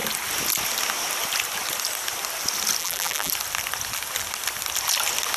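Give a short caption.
Sea water rushing and splashing around rocks, a loud steady wash.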